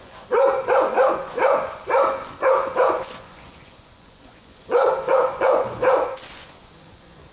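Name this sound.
dog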